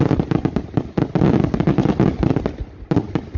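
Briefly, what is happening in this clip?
Daytime aerial fireworks.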